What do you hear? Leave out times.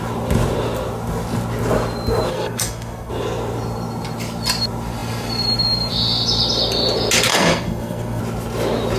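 Small handling sounds of a utility knife and steel ruler on a wooden tabletop as thin metal foil is cut.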